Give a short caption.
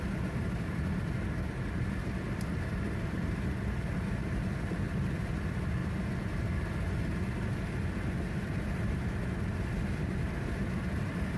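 Car driving along, heard from inside the cabin.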